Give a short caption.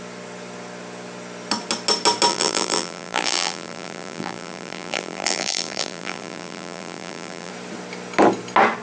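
A spoon clinking against a glass beaker: a quick run of about eight ringing taps, a short scrape.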